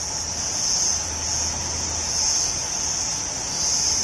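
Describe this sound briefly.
Steady, high-pitched chorus of insects such as crickets or cicadas, shrilling continuously with a gentle pulsing.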